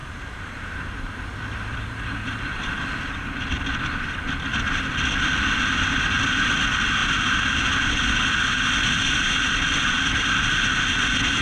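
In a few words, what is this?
vehicle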